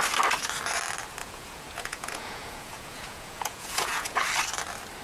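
Photobook pages turned by hand: soft paper rustling in two bouts, one at the start and another about three and a half seconds in.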